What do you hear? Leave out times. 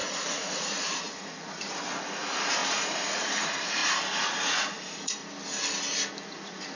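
Stainless-steel wire curd harp drawn back and forth through soft cheese curd in a steel pan, cutting it into small grains. It makes a swishing, scraping noise as the wires rub against the pan, with a few sharp metallic clicks.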